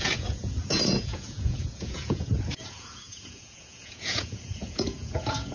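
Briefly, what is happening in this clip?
Small green fruits being sliced on an upright blade held by the foot, the pieces dropping with clinks and taps into an aluminium bowl.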